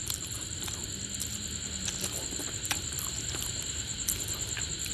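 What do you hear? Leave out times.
Close-miked eating sounds: wet clicks and smacks of chewing a mouthful of fish curry and rice, and the sticky squelch of fingers mashing rice with curry, with a few louder squelches later on. A steady high-pitched tone sounds behind it.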